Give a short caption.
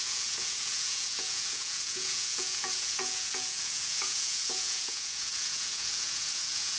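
King oyster mushrooms, onion, garlic and ginger sizzling steadily in hot oil in a non-stick wok over high heat, stirred with a wooden spoon that scrapes and taps against the pan in irregular clicks.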